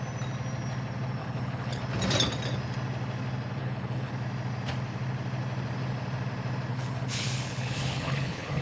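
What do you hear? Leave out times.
Diesel recycling trucks running. The first truck idles steadily, revs up and down a few times, and lets out several short air-brake hisses.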